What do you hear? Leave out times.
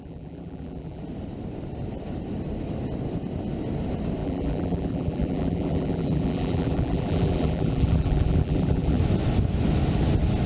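Motorcycle in motion on the road, heard from a camera mounted above its handlebars.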